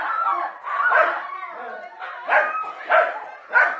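Dogs barking at a snake they are confronting: about five loud, sharp barks in quick succession, warning and aggressive barking.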